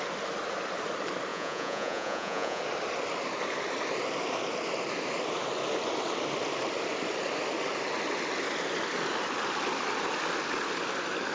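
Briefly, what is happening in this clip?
Stream water rushing over stones in a loud, steady rush.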